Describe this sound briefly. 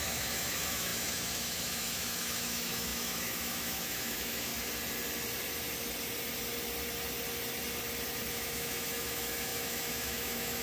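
Steady hum and hiss of powered-up CNC shop machinery, with a few constant tones held throughout; a low hum shifts in pitch late on.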